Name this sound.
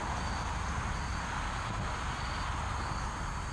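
cricket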